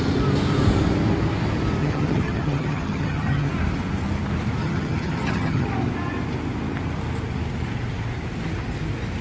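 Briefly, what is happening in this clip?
Road traffic on a town street.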